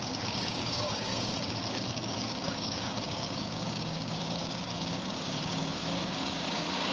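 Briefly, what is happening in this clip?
A modified pulling tractor's multiple supercharged engines run at the starting line.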